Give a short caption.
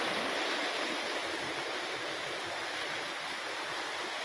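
Muddy stream of runoff water rushing over rocks and debris.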